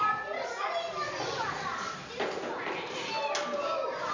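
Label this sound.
children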